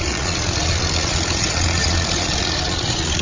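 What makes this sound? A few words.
air motor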